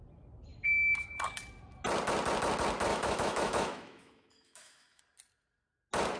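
A shot-timer beep about a second in, then a fast string of about a dozen 9mm pistol shots from a Staccato CS, around six a second. After a pause of about two seconds comes a quick group of about four more shots.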